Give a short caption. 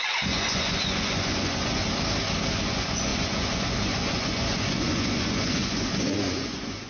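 1999 Kawasaki ZX750R inline-four motorcycle engine in a dune buggy, running at idle.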